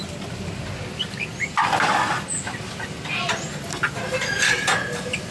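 A young bulbul chick calls from its nest. There is one loud, sharp squawk about one and a half seconds in, then a few fainter chirps and a short held note near the end.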